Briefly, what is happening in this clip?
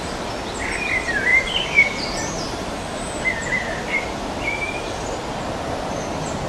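Wild birds singing and calling outdoors in short chirping phrases, with a thin high trill running alongside.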